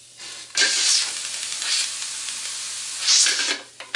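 Steam hissing from a luthier's steam generator and hose, the steam used to soften the glue in a guitar's neck joint. The hiss starts about a second in, runs steadily, swells near the end and cuts off just before the end.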